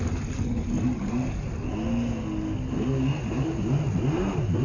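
Stand-up jet ski engine revving up and down as the throttle is worked, with repeated quick rises and falls in pitch in the second half, over the rush of water and spray against the hull.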